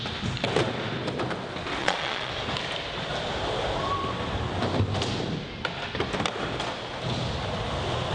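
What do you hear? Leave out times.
Skateboard wheels rolling over concrete and wooden ramps, broken by sharp clacks and thumps of the board popping, hitting obstacles and landing.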